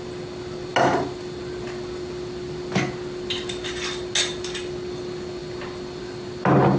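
A stainless steel tumbler and a glass bottle set down on a wooden table: two solid knocks, one about half a second in and one near the end. In between come a few light clicks of the bottle's screw cap being turned, over a steady low hum.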